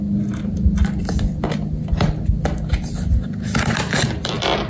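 Tarot cards being handled on a table: faint scattered taps and rustles of card stock, with a brief, louder flurry of card clicks and rustling about four seconds in.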